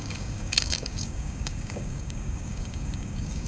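Scattered light clicks and rattles of metal pliers against a hooked fishing lure as the hooks are worked out of a small trout, over a low steady rumble.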